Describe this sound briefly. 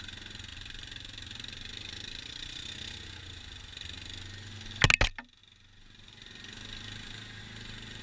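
ATV engine running steadily as the quad rides along.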